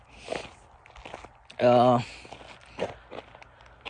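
Footsteps of a person walking: a handful of soft, irregular steps, with a short spoken 'uh' about halfway through.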